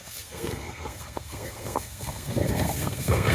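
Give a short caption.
Dogs growling as they play-fight.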